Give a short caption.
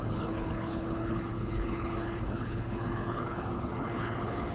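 Diesel locomotive of a freight train running as it moves away down the line.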